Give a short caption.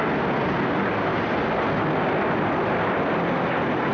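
Boeing 737-800's CFM56-7B turbofan engines at take-off thrust as the airliner climbs out, a loud, steady jet roar.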